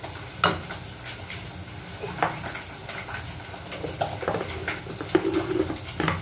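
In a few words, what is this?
food chopper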